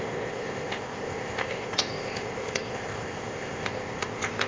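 Beef and vegetables sizzling steadily in a wok, with wooden utensils tapping and clicking against the pan now and then as the food is stirred, several quick clicks near the end.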